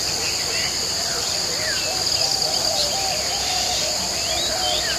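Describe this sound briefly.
Chorus of insects and frogs in mountain rainforest.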